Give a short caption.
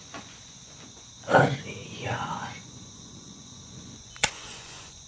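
Crickets trilling steadily, a high-pitched, even night chorus.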